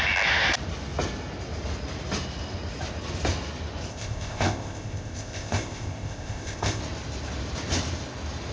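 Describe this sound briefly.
Freight cars rolling past at close range: a steady low rumble.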